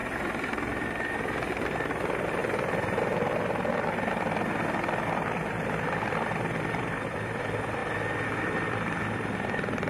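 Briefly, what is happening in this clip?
Bell 412 helicopter hovering and descending to land: a steady, loud rotor and engine noise with a thin high turbine whine above it.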